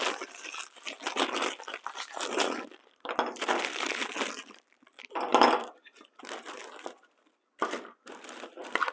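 Clear plastic packaging bag crinkling and rustling as it is handled, in irregular bursts with short pauses between them.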